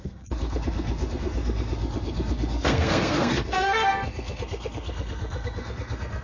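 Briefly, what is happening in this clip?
A two-wheel walking tractor's single-cylinder engine chugging loudly at a steady, rapid beat.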